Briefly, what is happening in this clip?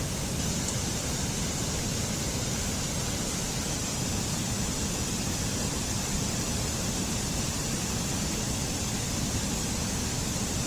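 Mountain stream rushing and splashing over boulders in small cascades: a steady, even wash of water noise.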